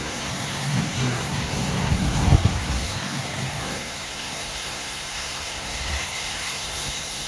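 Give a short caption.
Steam locomotive No. 29 standing in the yard, giving off a loud, steady hiss of escaping steam.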